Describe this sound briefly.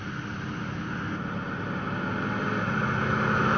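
1956 Ford F100 pickup with a 350 V8 driving past.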